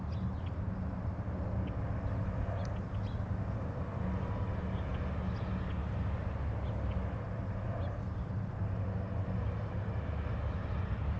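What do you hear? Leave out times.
Outdoor ambience: a steady low hum with faint, scattered chirps above it.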